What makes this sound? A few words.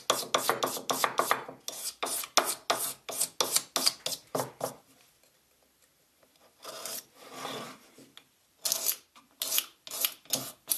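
scraper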